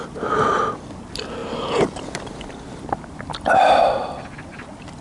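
A person eating udon noodles: quiet chewing and slurping with small mouth clicks, and a louder breathy sound about three and a half seconds in.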